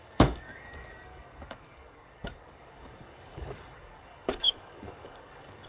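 Stunt scooter landing hard on a ramp with a loud thud about half a second in, followed by scattered knocks and clatters of the deck and wheels on the ramp, and a sharp double hit with a brief squeak near the end.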